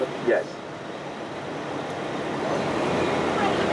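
Street traffic noise swelling over a few seconds as a heavy vehicle's engine comes closer, with a steady low hum setting in near the end.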